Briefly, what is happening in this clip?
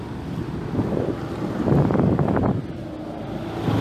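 Wind buffeting the microphone over road traffic.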